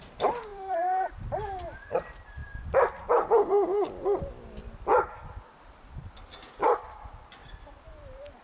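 Dog whining in wavering, bending pitches, breaking into a few sharp barks about two and a half, four and a half and six and a half seconds in, picked up close by a camera on the dog's own head.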